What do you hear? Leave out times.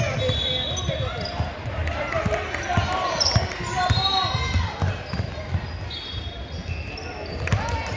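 A basketball dribbled on a hardwood gym floor, its bounces echoing in a large hall, under a constant mix of players', coaches' and spectators' voices shouting and calling.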